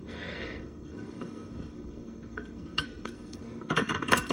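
Small metal screw being worked out of a GPU waterblock's backplate with a small screwdriver: a few sparse light ticks, then a quick run of louder metallic clicks and clinks near the end.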